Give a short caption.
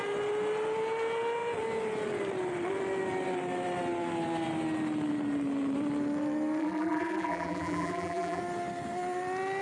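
Yamaha R6 600cc inline-four race bike engines revving unevenly on the grid.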